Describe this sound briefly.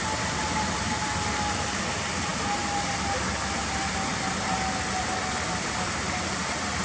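Small pond waterfall splashing steadily as water spills over a stone ledge into the pool. Under it runs a thin whine that slowly falls in pitch.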